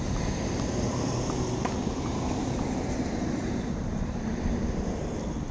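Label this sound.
tennis ball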